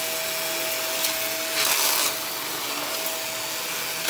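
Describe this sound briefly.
HART stick vacuum running over carpet.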